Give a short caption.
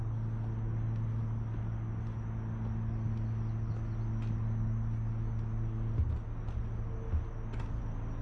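A steady low mechanical hum.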